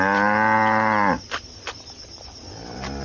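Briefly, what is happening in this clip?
A string of animal calls.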